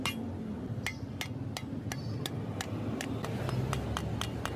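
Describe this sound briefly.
Hand hammer blows on a red-hot billhook blade on an anvil.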